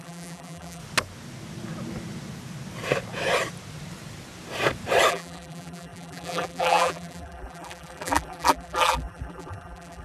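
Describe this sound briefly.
Kitchen knife slicing through a raw catfish fillet on a wooden cutting board.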